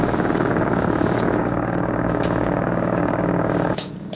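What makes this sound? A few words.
machinery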